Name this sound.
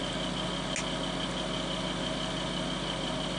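model parts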